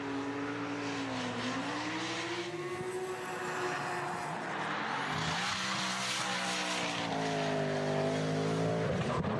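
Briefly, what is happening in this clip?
Drift car engine at full throttle.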